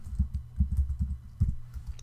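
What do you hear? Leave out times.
Typing on a computer keyboard.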